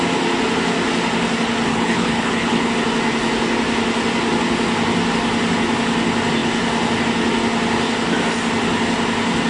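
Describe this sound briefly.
Steady mechanical hum of running workshop machinery: a constant low drone with a fixed tone over an even hiss.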